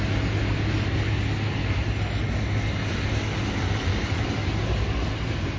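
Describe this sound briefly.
Container freight train wagons rolling past at close range: a steady low rumble of steel wheels on rail.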